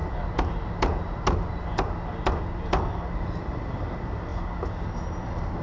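Seven sharp knocks, about two a second, that stop after about three seconds, over a steady low rumble.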